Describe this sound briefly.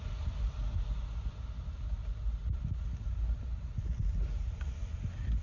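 Low wind rumble on the microphone, with a few faint crackles and pops from the charcoal fire under steaks grilling on the grate.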